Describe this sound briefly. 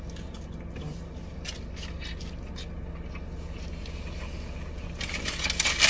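People eating burgers: paper wrapper rustling and crackling.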